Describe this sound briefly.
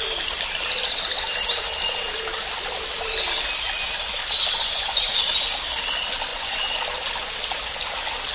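Shallow forest stream rushing steadily over rocks, with a few short bursts of birdsong over the water several times.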